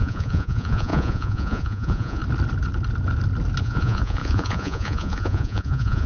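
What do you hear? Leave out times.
Jackson Coosa FD fishing kayak rolling on its cart over rough, cracked asphalt as it is pulled along: a steady heavy rumble with a steady high whine.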